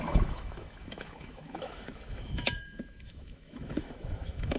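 Paddling a stand-up paddleboard on a river: paddle strokes and water sounds with wind rumbling on the microphone, a thump about half a second in and a brief high tone near the middle.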